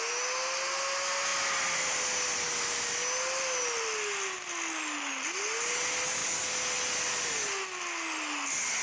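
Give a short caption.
Angle grinder with a thin cut-off disc cutting through the sheet steel of a Classic Mini's old scuttle panel. The motor pitch sags each time the disc bites and climbs back as it frees, several times over.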